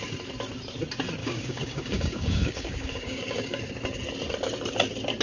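A small-block Chevy V8 on a wheeled stand rolling across a concrete driveway: a continuous rumble of small wheels, with many light metallic clicks and rattles.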